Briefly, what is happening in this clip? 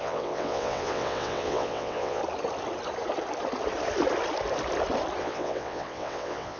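Steady rush of a river's current flowing past.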